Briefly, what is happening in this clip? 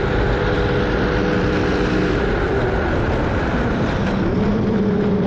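Racing powerboat engine at high revs, loud and steady.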